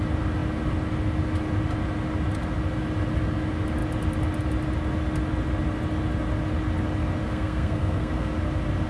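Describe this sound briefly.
Cockpit noise of a Bombardier Challenger 350 jet on approach: a steady rush of air and jet drone with a held tone.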